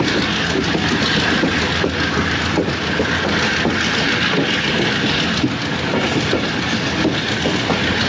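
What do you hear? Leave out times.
Passenger train running along the line, its wheels clattering over rail joints in a steady clickety-clack under a continuous rolling rumble.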